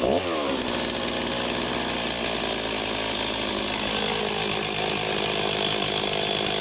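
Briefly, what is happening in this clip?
Stihl MS260 two-stroke chainsaw engine ticking over at idle.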